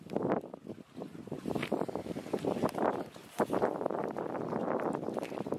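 Wind gusting over the camera microphone, an uneven rushing noise that rises and falls.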